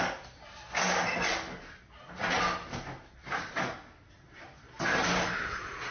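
Manual pallet jack setting a crate down on a concrete floor: a series of short clunks and scrapes, about half a dozen over several seconds.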